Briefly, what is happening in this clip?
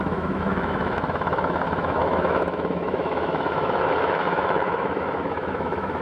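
Sikorsky UH-60 Black Hawk helicopter, its rotors and twin turbine engines running continuously as it carries a slung load on a long line.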